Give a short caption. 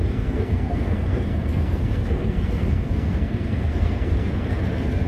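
Freight train wagons loaded with refrigerated containers rolling past at speed: a steady, loud rumble of steel wheels on the rails.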